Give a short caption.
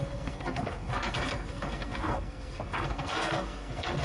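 JCB backhoe loader's diesel engine running steadily while its excavator bucket digs.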